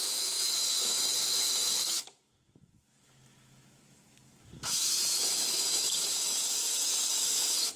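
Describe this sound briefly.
Power drill boring into the sheet-steel cab corner of a 1984 Chevy pickup to drill out its factory spot welds. It runs in four bursts.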